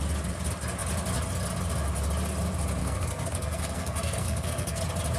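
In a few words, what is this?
car exhaust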